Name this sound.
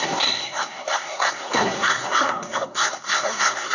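spoon on sieve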